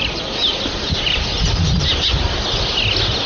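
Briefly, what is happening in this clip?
Small birds chirping: many short, high chirps scattered irregularly throughout, over a low, gusty rumble of wind on the microphone.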